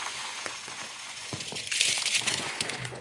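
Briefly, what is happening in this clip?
Dry baldo rice being measured.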